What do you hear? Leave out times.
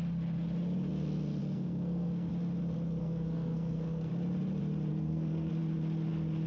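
A flat-bottomed boat's engine running steadily at speed, its pitch dipping and rising slightly a few times as the throttle changes.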